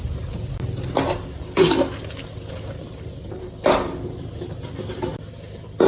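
A few separate short knocks and scrapes of a metal ladle against a steel wok while a simmering sauce is stirred. Near the end comes the loudest knock, a glass pot lid clanking down onto the wok.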